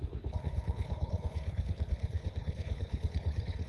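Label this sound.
pump engine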